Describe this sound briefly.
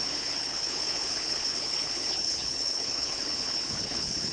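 Mercedes-Benz 1823 boom truck's diesel engine running steadily to work its Palfinger crane, a constant high-pitched whine over an even rumble.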